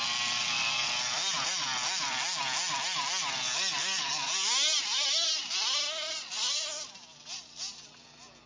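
O'Neill Brothers 50.8cc inline twin two-stroke engine, run on methanol, in an HPI Baja 5B RC buggy, revving up and down over and over as the car is driven. About six and a half seconds in it fades as the buggy gets farther away.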